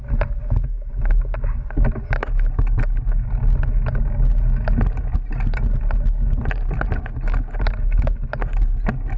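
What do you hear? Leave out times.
Mountain bike ridden along a rough dirt singletrack, heard from an onboard camera: a constant low rumble of wind and trail vibration, with frequent rattling clicks and knocks from the bike over roots and stones.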